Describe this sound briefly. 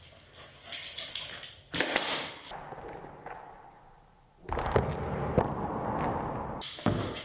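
Hard plastic Bob-A-Lot treat-dispensing wobble toy, loaded with kibble, knocking and clattering on a laminate floor as a dog noses and pushes it. The knocks come irregularly.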